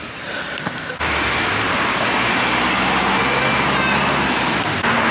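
Steady road traffic noise: a low engine hum under a wash of passing-vehicle noise. It starts suddenly about a second in and steps up louder near the end.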